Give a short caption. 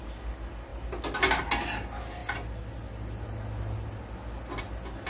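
A spoon scraping and clinking against a stainless steel pot as cooked penne is spooned into a skillet.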